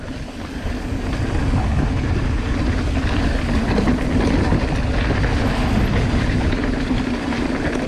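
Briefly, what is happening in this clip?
Mountain bike riding fast down a dirt and gravel trail: continuous tyre noise and rattling of the bike over the ground, with heavy wind on the microphone, briefly dropping away now and then.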